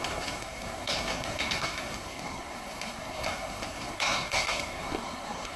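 Computer keyboard keys being typed: scattered, irregular key clicks, with a quick run of clicks early and a few louder key presses about four seconds in.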